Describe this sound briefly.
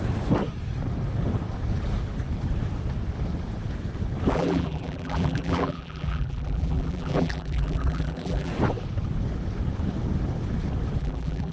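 Wind buffeting the microphone over water rushing past the hulls of a Supercat 17 catamaran sailing fast upwind. Several short splashes of waves and spray striking the hulls come through the steady rush.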